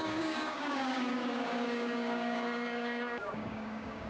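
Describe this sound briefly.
Racing sports-prototype engine at high revs passing close by.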